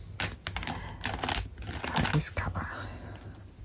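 A few sharp, light clicks and clatters of plastic alcohol markers being handled, caps pulled off and snapped back on, as the markers are swapped for another colour.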